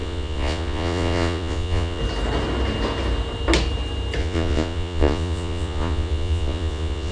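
Platform ambience beside a stationary Osaka Metro 22 series subway train: a steady low hum and a thin, high steady tone, with scattered light knocks and clicks.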